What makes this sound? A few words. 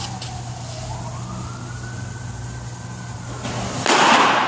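baseball catch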